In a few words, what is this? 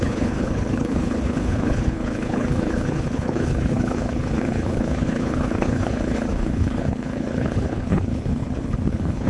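motorcycle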